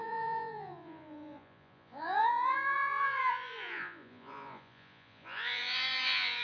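Domestic cats caterwauling in a face-off: long wavering yowls that rise and fall in pitch, three of them with a short one between, the threatening calls of a standoff between two cats.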